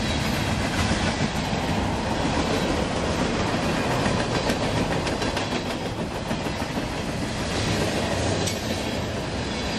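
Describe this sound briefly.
Mixed freight train of tank cars and boxcars rolling past close by, a loud steady rumble with wheels clicking over the rail joints.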